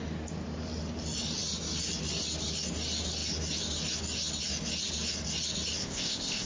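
Steel knife blade scrubbed back and forth on a 1200 grit Atoma electroplated diamond plate: a high rasping scrape in quick repeated strokes, about three a second, starting about half a second in. This is the abrading stage that raises a burr along the edge.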